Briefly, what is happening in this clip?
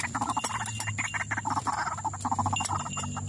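A waterhen caught in a wire cage trap flapping and scraping against the mesh, under a fast, continuous croaking chatter.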